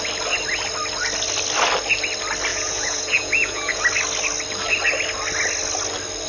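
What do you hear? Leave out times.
Wild birds chirping in many short, scattered calls over a steady, high-pitched insect drone that pulses at an even rate.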